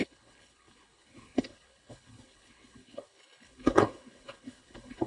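Handling sounds as pliers and fingers work the wires loose inside an opened plastic cordless-drill housing: a string of irregular clicks and knocks, the loudest a few close together about four seconds in.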